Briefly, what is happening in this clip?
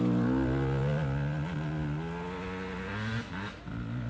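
200cc two-stroke enduro motorcycle revving hard under load up a steep climb. The engine note rises and falls over and over as the throttle is worked.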